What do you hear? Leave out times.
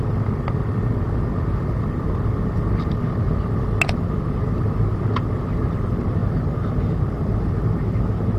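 Steady cabin noise inside an Airbus A220-300 in flight: the even rush of airflow and the hum of its Pratt & Whitney geared turbofan engines.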